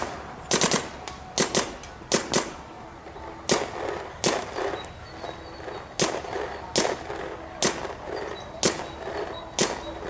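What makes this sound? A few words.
paintball marker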